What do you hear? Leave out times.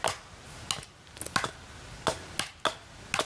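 Axe blows chopping into a log.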